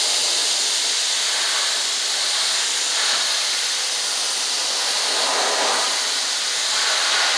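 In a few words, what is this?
spray gun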